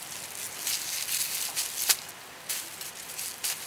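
Dry sheets of dried laver (gim) handled by hand, giving faint, short, crisp rustles and crackles every half second or so as the brittle sheets are shifted and lifted.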